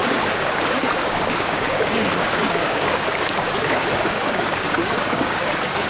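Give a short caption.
Steady rush of shallow river water around a car wading slowly across a rocky riverbed.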